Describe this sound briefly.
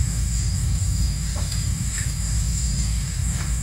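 Shallow muddy water trickling and sloshing, with scattered small splashes and squelches from feet and hands working in wet mud. Underneath is a steady low rumble.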